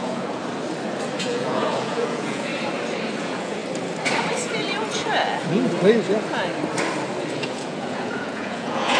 At lunchtime during the In The Field symposium at the British Library I sat in the library cafe eating my ham and egg sandwich. Within seconds of pressing record a lady approached me and asked "Can we steal your chair". An interesting collection of words - 'we' as in not just her and 'steal' as in taking something that belongs to someone else.
Recorded on iPhone 5 with 'iSaidWhat?!' App. Trimmed and saved in Audacity.
London Borough of Camden, UK, 16 February 2013, 13:16